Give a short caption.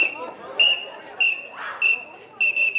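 Referee's whistle blown in about six short blasts, the last the longest, with faint voices of players and onlookers behind it.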